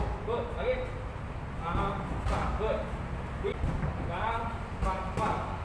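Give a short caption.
Boxing gloves smacking against focus mitts in quick combinations, sharp slaps that come in irregular bursts of two to four hits with short gaps between.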